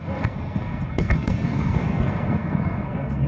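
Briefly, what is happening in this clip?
Aerial fireworks shells bursting in a finale barrage.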